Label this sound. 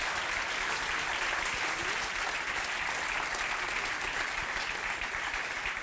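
audience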